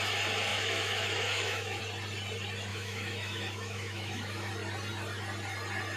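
A steady low hum with an even hiss over it, the hiss dropping a little about one and a half seconds in.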